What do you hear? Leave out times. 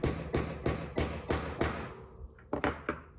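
Small hammer tapping a punch to drive a brass bushing flush into a worn pivot hole in a brass clock movement plate.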